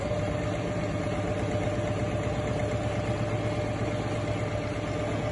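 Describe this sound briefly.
Richpeace automatic pattern sewing machine running at speed, the needle stitching a zigzag seam in a rapid steady hum.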